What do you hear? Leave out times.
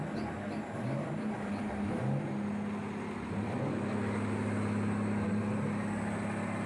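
Farm tractor diesel engines being revved hard.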